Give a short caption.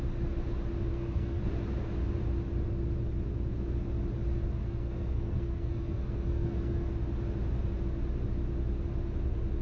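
Car ferry's engines droning steadily, a low rumble with a humming tone over it.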